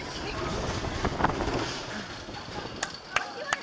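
Skyrush roller coaster train rolling slowly along the track with a low rumble, then three sharp clicks in the last second.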